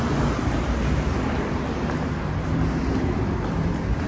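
City street traffic: a steady hum of cars passing and idling, with a low engine drone.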